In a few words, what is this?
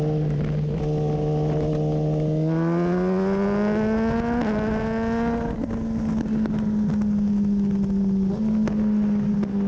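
motorcycle engine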